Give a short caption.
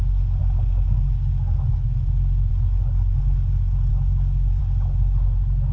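Motorboat under way: a steady low rumble of the engine and hull running across calm water.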